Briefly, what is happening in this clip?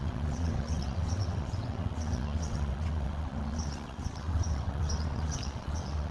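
Birds chirping in short, repeated calls over a steady low rumble.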